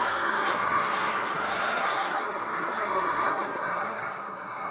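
Jetstar Airbus A320's twin jet engines at climb power as the airliner climbs out after takeoff: a steady loud rush with a hum around the middle, easing off a little near the end as it draws away.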